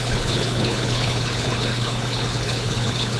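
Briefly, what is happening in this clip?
Steady low hum under an even hiss of background noise, with no distinct events.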